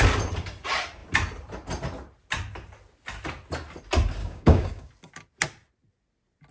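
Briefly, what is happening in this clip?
A cabin's wooden door being opened and shut, with a series of knocks, thumps and footsteps as someone comes in and moves about on the floor.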